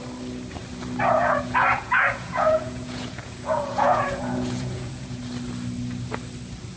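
Hunting dogs baying faintly while trailing a swamp rabbit: a quick run of about four short calls, another call about three and a half seconds in, and one more near the end.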